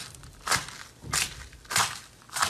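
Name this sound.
slime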